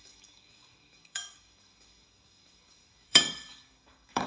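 Pickling liquid poured faintly from a jug over mushrooms in a glass bowl, with a light clink of glass about a second in. Near the end, two louder clinks against the glass bowl as a metal jug pours over its rim, each ringing briefly.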